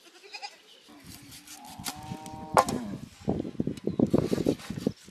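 A farm animal calls once, a drawn-out wavering cry, about one and a half seconds in. A sharp click follows, then close rustling and crackling.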